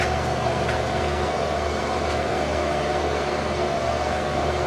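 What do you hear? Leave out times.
Desktop PC cooling fans (CPU cooler and power supply) running with a steady whir and hum as the computer boots.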